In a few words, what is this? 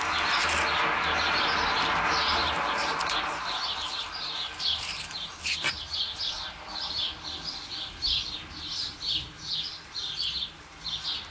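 chirping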